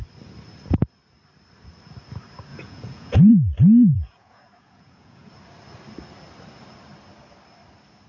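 Crickets chirping steadily in the night. Near the middle come two loud, short pitched sounds about half a second apart, each rising and then falling in pitch.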